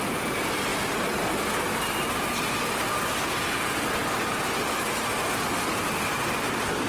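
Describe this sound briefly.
Heavy HOWO dump truck's diesel engine running as the loaded truck creeps forward and manoeuvres, with faint high squeals now and then.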